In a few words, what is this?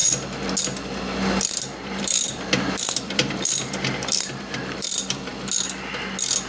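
ratchet wrench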